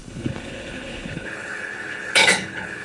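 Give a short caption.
Kitchen handling sounds: small clinks and clatter of dishes and utensils over a faint steady hum, with two sharp clicks.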